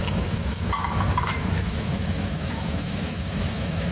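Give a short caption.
Onions sizzling in hot oil as they sauté in a pan, with a few taps of the spoon stirring them, over a steady low rumble.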